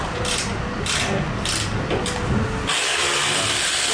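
Air ratchet running in four short bursts, then a longer, louder run of hissing near the end.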